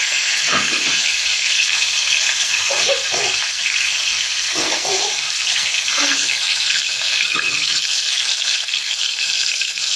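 Chopped onions and green chillies sizzling steadily in hot oil in an aluminium pan, with a few short clatters along the way.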